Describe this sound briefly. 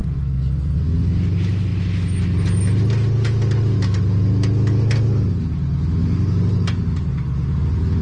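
First-generation Porsche Cayenne's engine working at low revs as the SUV crawls up a rock ledge, its pitch rising and falling with the throttle.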